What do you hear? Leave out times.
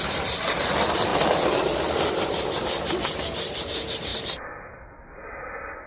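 Small live-steam model engine running, its exhaust chuffing in fast, even beats.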